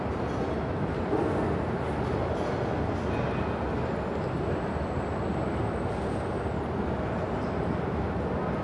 Wien Westbahnhof, Europaplatz, Wien, Österreich - Westbahnhof
waiting for the train